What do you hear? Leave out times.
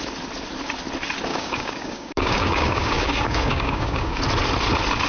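Mountain bike riding over a rough trail: steady tyre rumble and frame rattle with many small knocks, and wind on the microphone.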